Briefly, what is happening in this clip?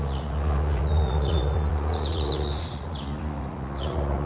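Small birds chirping outdoors.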